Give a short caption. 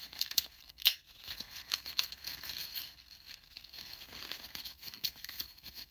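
Hard plastic toy parts clicking and knocking as they are handled and pulled apart.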